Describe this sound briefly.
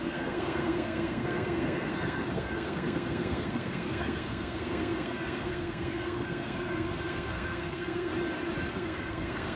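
Double-stack intermodal freight cars rolling past: steady rumble of steel wheels on rail, with a steady ringing tone underneath and occasional clicks over the rail joints.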